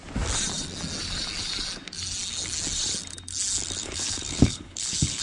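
Spinning reel being cranked as line is reeled in, its gears whirring in runs of a second or two with short pauses, with a few dull knocks.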